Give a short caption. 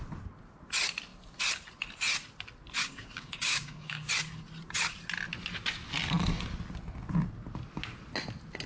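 An aerosol spray-paint can being shaken.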